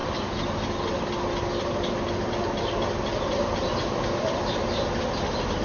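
Garden ambience: a steady low hum with faint, short high-pitched chirps repeating about twice a second.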